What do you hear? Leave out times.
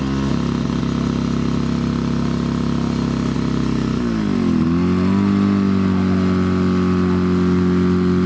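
Portable fire pump's petrol engine running hard and steady as it pumps water out to the hose lines.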